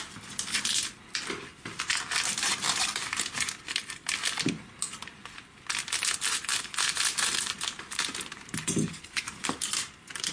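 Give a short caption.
Foil wrappers of Weiß Schwarz trading-card booster packs crinkling as they are handled and snipped open with scissors, in repeated bursts of crackly rustling and clicks with quieter gaps between.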